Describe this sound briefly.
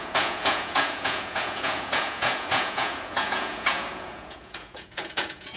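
Hand hammer striking a sheet-metal plate.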